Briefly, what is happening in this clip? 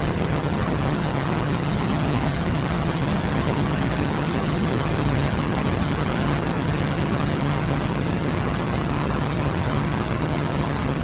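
Muddy floodwater of a river in spate rushing past in a steady, unbroken torrent.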